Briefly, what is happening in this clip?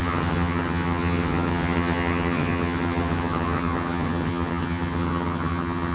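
Street traffic noise: a steady low rumble of cars on a road that slowly fades.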